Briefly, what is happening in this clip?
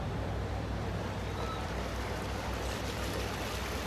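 A canal narrowboat's engine running steadily as the boat passes below, a low hum under a haze of outdoor noise.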